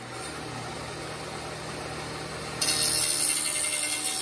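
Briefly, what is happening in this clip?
Table saw running steadily while its blade cuts into a wooden corbel blank in repeated passes.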